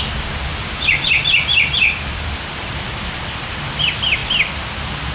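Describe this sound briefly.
Songbirds chirping in quick clusters of several short notes, repeating throughout, over a steady low rumble.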